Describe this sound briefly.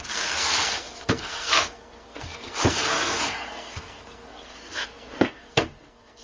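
Rubber grout float scraping wet grout across stone tiles in sweeping strokes, with a few sharp knocks among them.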